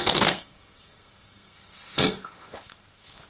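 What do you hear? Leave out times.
Short, dry scuffing and rustling bursts from a pink rubber whoopee cushion being squashed and shifted under a seated person. There is no pitched fart tone.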